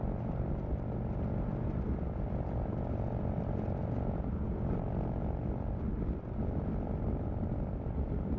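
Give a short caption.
Harley-Davidson V-twin motorcycle engine running at road speed, heard from the rider's seat with a rush of wind on the microphone. The engine note rises and dips several times as the throttle changes.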